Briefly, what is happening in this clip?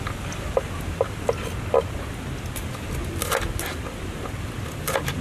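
Kitchen knife chopping small green chillies on a wooden cutting board: separate, irregularly spaced knocks of the blade on the board.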